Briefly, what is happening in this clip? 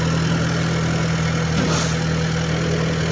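Diesel engine idling steadily, most likely the crane truck's engine running the crane's hydraulics.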